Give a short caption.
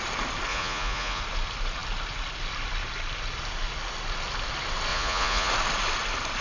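Small sea waves washing and gurgling over shoreline rocks, over a steady low rumble.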